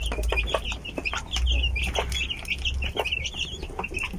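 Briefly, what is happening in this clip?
A brood of young chicks peeping rapidly and continuously, many short high chirps overlapping, around their mother hen.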